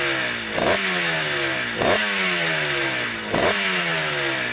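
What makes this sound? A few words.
motorcycle engine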